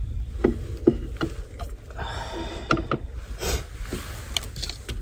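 Light clicks and knocks of a spoon, avocado and plate handled on a wooden cutting board, with a short scraping rustle about two to three seconds in. A steady low rumble runs underneath.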